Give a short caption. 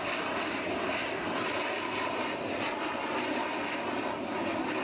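Jet engine noise of an F/A-18 Hornet-type fighter flying a display pass, a loud steady rushing roar.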